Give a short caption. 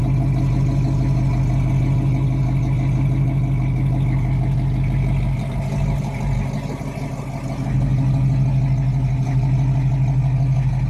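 1967 Pontiac Firebird's 326 V8 idling steadily, heard largely from the tailpipe.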